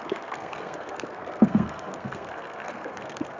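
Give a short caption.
Floating brash ice crackling and fizzing all around as trapped air bubbles escape from the melting glacier ice, a dense continuous patter of tiny pops.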